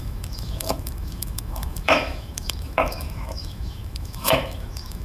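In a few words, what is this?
knife chopping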